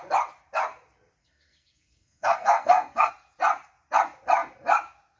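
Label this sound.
puppy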